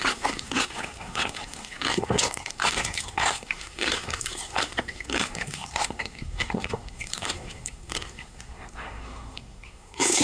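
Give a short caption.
Close-miked eating sounds: chewing and crunching on spicy cold noodles and dumplings, with many quick wet mouth clicks.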